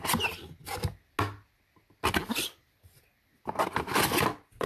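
Cardboard box tray and paper inserts being handled: several short bursts of rustling and sliding, with a sharp tap about one and a half seconds in.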